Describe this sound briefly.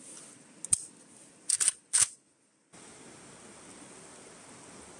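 Sharp metallic clicks of a Kalashnikov TG2 rifle being loaded, its magazine seated and action worked.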